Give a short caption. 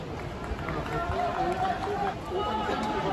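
Footballers shouting calls to one another during open play, over a steady low rumble of wind on the microphone.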